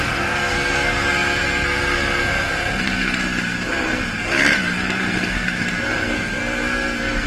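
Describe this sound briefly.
Honda CRF150R dirt bike's single-cylinder four-stroke engine running while riding, its note rising and falling with the throttle. There are a few short, louder bursts.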